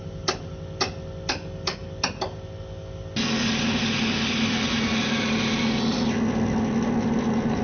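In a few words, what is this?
hammer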